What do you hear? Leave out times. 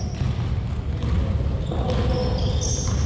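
Basketball being dribbled on a hardwood gym floor amid players' running footsteps and sneaker squeaks.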